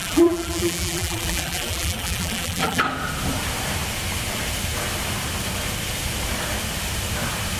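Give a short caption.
HSB metre-gauge 2-10-2T steam tank locomotive 99 7247-2 starting a train.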